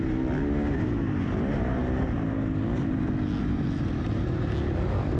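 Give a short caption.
Motocross bike engine heard close up from the bike itself, revving up and falling back several times as the rider accelerates and shuts off through the corners.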